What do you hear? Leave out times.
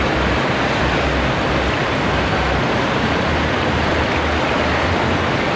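Steady rush of a river in flood, fast muddy water churning past a half-submerged concrete structure.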